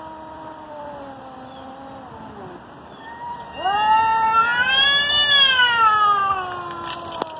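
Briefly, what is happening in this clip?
Domestic cats yowling at each other face to face: the threat calls of two cats squaring off before a fight. There are two long, drawn-out yowls.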